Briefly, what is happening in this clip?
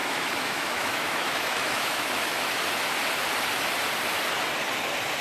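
Waterfall and shallow rock cascades pouring into a pool: a steady, unbroken rush of falling water.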